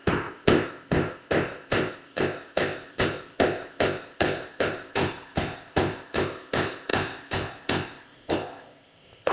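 A small 8-ounce hammer tapping a nail into a wooden board, about two and a half even taps a second, then two slower strikes near the end as the nail is driven flush with the wood.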